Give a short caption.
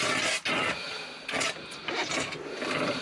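Knocks, clicks and rubbing of a suction hose and fittings being handled down in an oily boat bilge.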